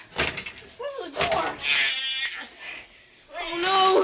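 Young people's voices crying out, with knocks and a door thump among them.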